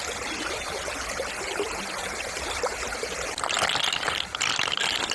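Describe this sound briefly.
A steady watery hiss runs under sharp clicks and knocks: snail shells being handled, with the snail meat being pulled out.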